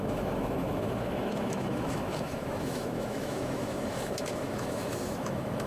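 Alfa Romeo 159's 1.9 JTDM four-cylinder turbodiesel and tyre noise heard from inside the cabin while driving at city speed, a steady low hum. A few faint clicks, with one sharper click about four seconds in.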